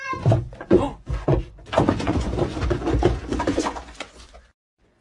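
A cat's meow ending just after the start, followed by a run of knocks and thumps and then a stretch of clattering, bumping noise that stops abruptly near the end.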